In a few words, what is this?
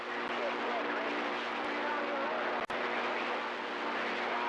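CB radio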